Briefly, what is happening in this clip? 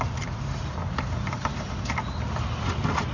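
Screwdriver tightening the screws of a pool pump's wiring-compartment cover: scattered small clicks and scrapes of metal on screw and plastic, over a low steady background hum.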